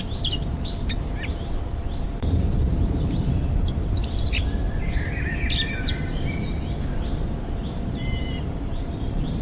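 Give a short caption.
Small birds chirping and twittering in scattered clusters of quick high calls, with short lulls between them.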